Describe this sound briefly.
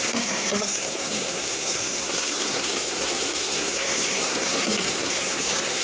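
Shallow creek water rushing steadily through and around a sluice box.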